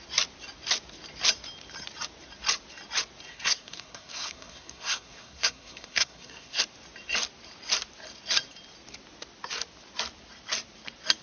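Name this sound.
bark stripping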